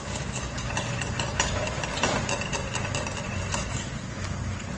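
A steady low hum of a running motor, with scattered light clicks and taps on top.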